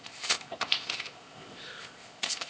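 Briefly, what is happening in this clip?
Pokémon trading cards handled by hand.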